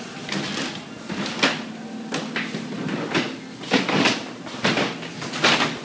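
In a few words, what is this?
footsteps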